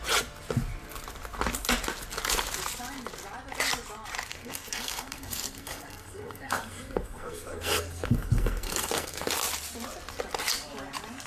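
Plastic wrapping and foil trading-card packs crinkling and tearing as a sealed card box is opened by hand and its packs pulled out: a run of irregular crackles and snaps.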